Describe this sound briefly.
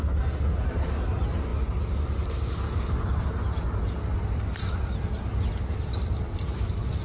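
Okra plants being handled during picking: leaves rustling and a few sharp clicks, over a steady low rumble.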